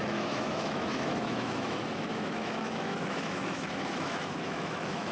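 Engines of a field of figure-8 stock cars racing, a steady, loud, dense din of many engines at once.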